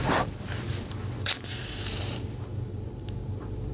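A short breath blowing out a candle flame, then about a second and a half later a safety match struck, a sharp scrape followed by a brief fizzing hiss as the match head flares.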